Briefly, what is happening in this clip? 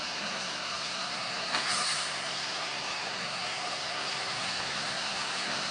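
Flatbed tow truck's engine running steadily while a car with a flat tire is winched up onto its bed.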